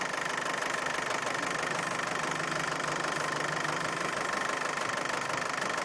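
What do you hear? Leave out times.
Fiat Ducato 2.5 TD (8140.47) four-cylinder turbo-diesel engine idling steadily with an even diesel clatter.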